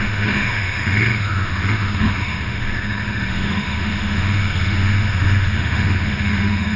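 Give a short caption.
ATV engine running under load through deep mud and water, its revs rising and falling.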